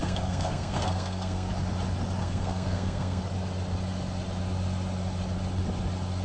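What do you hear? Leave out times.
Tracked tractor's diesel engine running steadily while pulling a seeder, a deep even drone that holds the same pitch throughout.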